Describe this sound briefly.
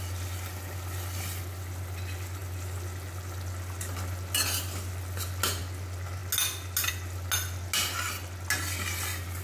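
A metal slotted spoon stirring beaten egg into a simmering tomato sauté in a stainless steel pot.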